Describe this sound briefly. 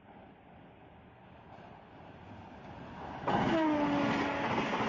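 Indian Railways express passenger train hauled by an electric locomotive: a rumble building as it approaches.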